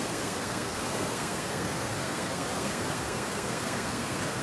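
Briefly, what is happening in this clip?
Steady rushing of waterfalls and cascades.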